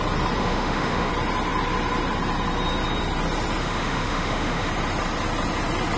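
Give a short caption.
Heavy diesel engine of a Zoomlion QAY200 mobile crane running steadily as the crane rolls slowly forward.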